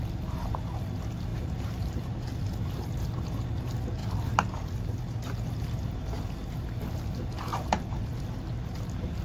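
Wooden spatula stirring penne through thick béchamel sauce in a nonstick pan, a wet, sloshing stir over a steady low hum. The spatula knocks sharply against the pan twice, about four and a half and eight seconds in.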